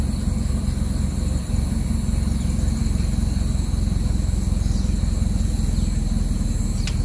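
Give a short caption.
Steady low rumble of a moving car, with wind buffeting the microphone, while filming from the car. Faint steady high-pitched tones run above it.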